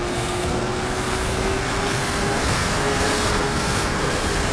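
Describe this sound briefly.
Onboard sound of an 800mm RC Corsair in flight.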